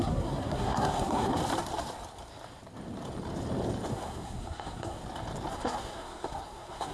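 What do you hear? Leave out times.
Mountain bike riding down a dirt forest trail, picked up by an action camera's microphone: the rush of tyres over dirt and leaves, with knocks and rattles of the bike over bumps.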